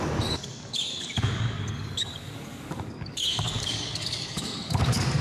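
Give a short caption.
Basketball game noise on a hardwood court: sneakers squeaking, a ball bouncing and players calling out. The background changes abruptly a few times where separate clips are spliced together.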